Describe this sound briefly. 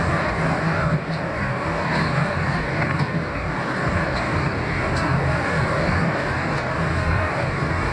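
R160B subway car running at speed, heard from inside the car: steady running noise with a few faint clicks.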